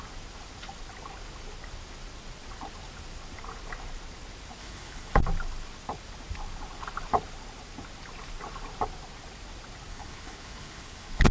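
Kayak paddling: the paddle dipping and water dripping in small splashes and clicks over a steady low rumble, with two loud knocks of the paddle against the kayak, about six seconds apart.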